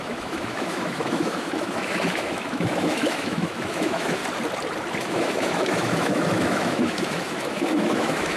Very calm sea waves breaking into a crack in the rocks and disappearing. This place was covered in a sloppy black seaweed which I think dampened the impact of the waves on the rocks.
(Zoom H4n internal mics)
North Somerset, UK, 25 April 2015, ~15:00